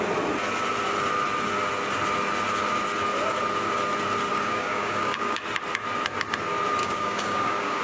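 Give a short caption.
A steady background hum with a thin whine.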